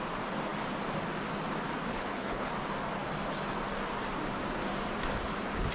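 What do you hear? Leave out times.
Underground cave river rushing steadily over rock, a constant loud wash of water, with a few brief knocks or splashes.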